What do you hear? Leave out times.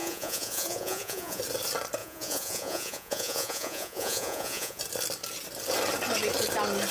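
A metal utensil stirring and scraping sugar syrup as it caramelises in a stainless-steel pot, with rapid clinks and scrapes against the pan.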